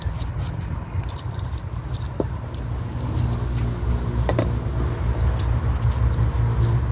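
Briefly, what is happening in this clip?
Vegetables being peeled and cut by hand: scattered sharp clicks and scrapes of a peeler and a kitchen knife against the vegetable and a plastic cutting board, over a steady low rumble.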